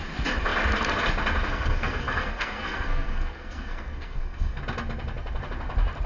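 Inverted roller coaster train being hauled up its chain lift hill: a steady mechanical clatter of rapid, irregular clicks and clanks over a low rumble.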